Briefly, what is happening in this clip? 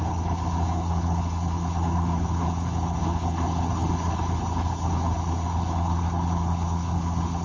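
Steady drone of an airliner's engines and rushing airflow heard inside the passenger cabin during the approach, with a strong, even low hum beneath it.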